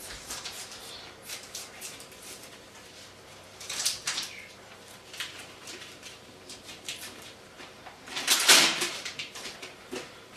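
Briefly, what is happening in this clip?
Kitchen handling noises as a plastic food package is opened: light clicks and rustling.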